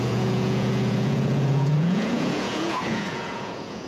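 Pickup truck engine running loud at a steady pitch, then revving up sharply about two seconds in before breaking into a rough noise that fades. The rev flare goes with a transmission gear breaking.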